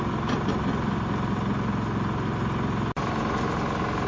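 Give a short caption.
Diesel engine driving a jaw crusher, running steadily under load while it crushes stone.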